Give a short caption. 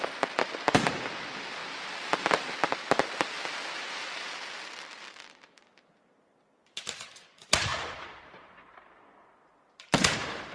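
Aerial firework shells bursting in quick succession, each bang trailing off as it fades.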